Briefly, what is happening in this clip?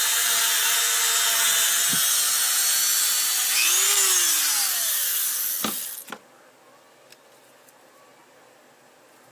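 Dremel rotary tool running with a rubber polishing tip, smoothing the rough edges of holes drilled in a plastic knife sheath.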